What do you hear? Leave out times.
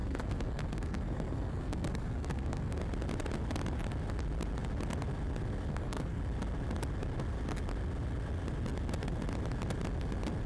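Moto Morini motorcycle ridden at steady road speed, heard from an onboard camera: its engine running under a steady rumble of wind noise on the microphone, with rapid crackling from wind buffeting.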